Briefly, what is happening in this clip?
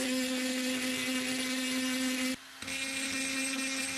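Quick, rhythmic scrubbing strokes.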